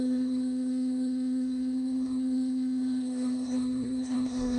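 Beaver HDZero CNC router's spindle running at a steady high whine while its end mill cuts aluminium tool plate. A rougher, scratchy cutting noise joins for about a second and a half near the end, and the whine dips slightly in pitch as it does.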